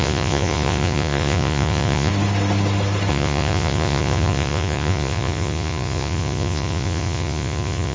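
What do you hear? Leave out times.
1994 Bompani BO27027 front-loading washer dryer running a wash, its drum turning the laundry through water, over a steady low hum.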